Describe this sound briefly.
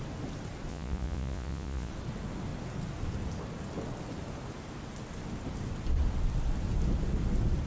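Thunderstorm: steady rain with thunder rumbling several times.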